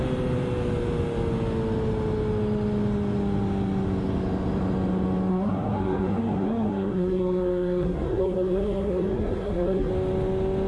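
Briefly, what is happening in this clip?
Yamaha R6 inline-four engine running hard on a race track, its pitch slowly climbing and falling through long pulls.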